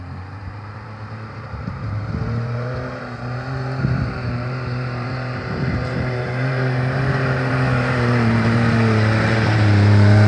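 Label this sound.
jeep engine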